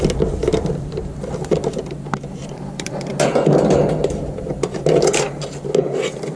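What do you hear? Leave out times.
Handling noises: clicks, small metallic rattles and scrapes as a screwdriver pries the spade-terminal wires off an air conditioner's run capacitor and the capacitor is handled.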